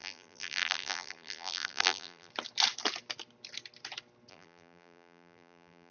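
Foil wrapper of a Topps Jumbo football card pack being torn open and crinkled by hand, a rapid run of crackling that stops a little after three and a half seconds in.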